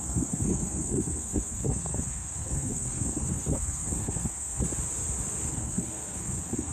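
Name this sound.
wind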